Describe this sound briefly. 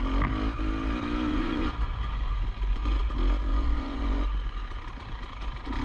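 Off-road motorcycle engine revving up and dropping off again and again as the rider accelerates and backs off over the course, over a heavy low rumble, with clattering.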